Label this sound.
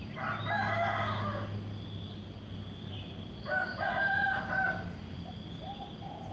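rooster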